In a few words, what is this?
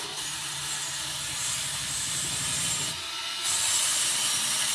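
wire brush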